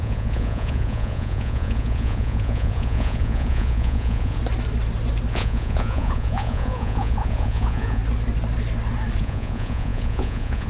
Train arrives at station, Tartu, Estonia